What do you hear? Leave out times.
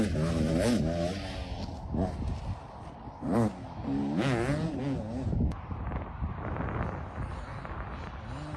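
Motocross bike engine revving up and down through the gears on a dirt track.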